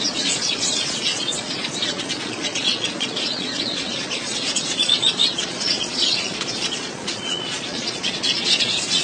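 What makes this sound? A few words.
weaver bird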